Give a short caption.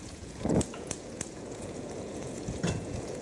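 Beef rolls sizzling in a pan of foaming melted butter, a steady frying crackle with scattered small pops.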